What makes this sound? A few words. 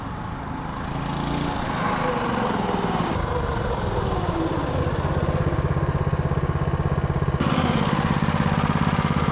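mini bike engine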